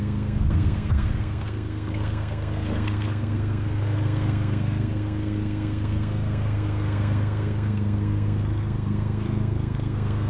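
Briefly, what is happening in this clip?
Steady low hum of an idling boat engine.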